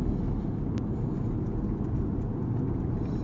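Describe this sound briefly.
Steady low road and tyre noise inside a Toyota's cabin at freeway speed.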